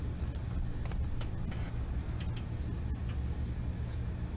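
Trading cards and their plastic sleeves handled by hand, giving irregular light clicks and ticks over a low, steady hum.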